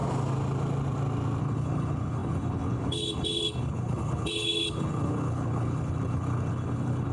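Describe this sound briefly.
A motorcycle engine running steadily while riding along a hill road.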